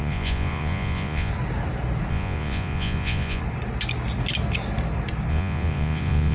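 Scattered small clicks and taps of fingers handling a 1:64 die-cast model car as it is turned over in the hand, over a low steady hum.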